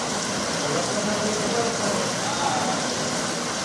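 Heavy rain pouring onto a wet street, a steady hiss, with people talking faintly in the background.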